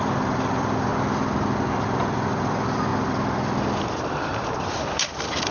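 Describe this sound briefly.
A shovel digging into a gravel pile and tipping gravel into a wheelbarrow.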